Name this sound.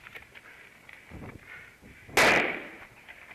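airsoft gun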